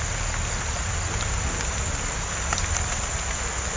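Insects droning steadily at a high pitch, over a low outdoor rumble, with a few faint ticks.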